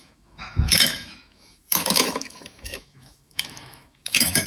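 A metal spoon clinking and scraping against cooked pipi shells and the side of a cooking pot, in several short clusters of clicks.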